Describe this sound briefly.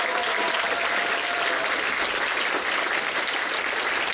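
Audience applauding steadily, many people clapping.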